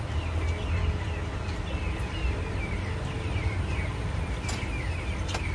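Small birds chirping, short falling chirps a few times a second, over a steady low rumble. Two sharp clinks of cutlery on plates near the end.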